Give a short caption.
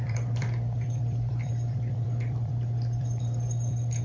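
Several cats eating from glass bowls: faint chewing and scattered small clinks of food against the bowls, over a steady low hum.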